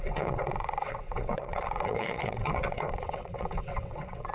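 Farr 40 racing yacht under way: water rushing and splashing along the hull in irregular surges, with a couple of sharp knocks from the deck or rigging.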